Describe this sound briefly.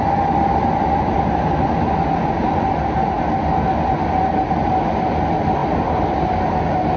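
Prague Metro Line A train accelerating out of a station.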